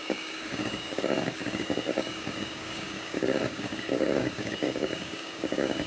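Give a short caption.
Electric hand mixer running at a steady speed with a constant whine, its twin wire beaters whipping cream in a stainless steel bowl, with repeated knocks of the beaters against the bowl.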